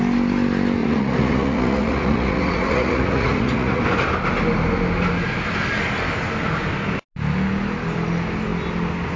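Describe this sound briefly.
Road traffic with heavy trucks driving past close by, their diesel engines running with tyre noise over the road.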